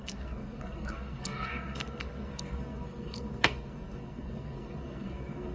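A drowsy toddler chewing bread: a few soft, sharp mouth clicks and smacks, the sharpest about three and a half seconds in, over a steady low room hum.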